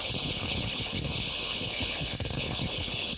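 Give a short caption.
Small oxygen and PMMA (acrylic) hybrid rocket motor firing steadily: an even, loud hiss of oxygen burning the acrylic fuel block and jetting out through its converging-diverging de Laval nozzle.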